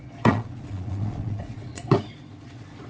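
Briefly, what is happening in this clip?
Kitchen tap running into the sink while dishes are washed, with occasional clinks of crockery.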